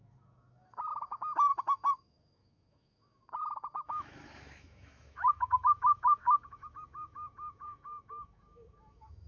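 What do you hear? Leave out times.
Zebra dove (perkutut) calling over and over.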